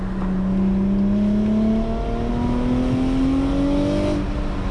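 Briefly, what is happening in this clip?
Acura TL's V6 at full throttle with a cracked exhaust flex pipe, heard from inside the cabin.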